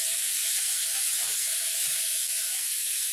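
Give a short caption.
Beef rib meat sizzling on a hot iron griddle.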